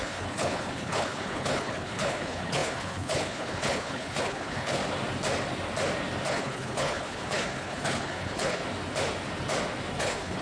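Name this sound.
factory machine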